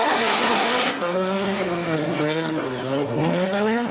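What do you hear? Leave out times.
Two drift cars running in tandem: their engines rev up and down, pitch rising and falling as the throttles are worked.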